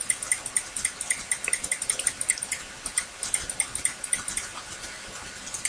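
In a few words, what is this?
computer mouse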